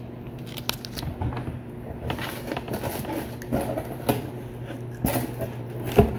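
Crinkling of plastic candy wrappers and handling of a cardboard snack box: a scatter of small crackles and taps, with a sharp knock about six seconds in. A steady low hum runs underneath.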